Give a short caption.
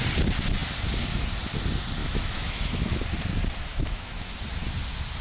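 Wind buffeting the camera's microphone outdoors: a loud, steady rushing noise with no break.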